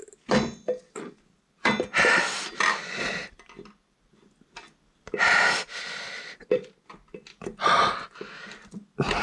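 A man breathing hard and straining with effort, with several heavy exhalations, while small clicks and knocks come from the parts he is working on.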